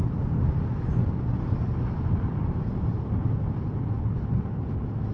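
Small motorcycle riding steadily along a concrete road: the engine and rushing wind and road noise on the microphone make an even, unbroken sound.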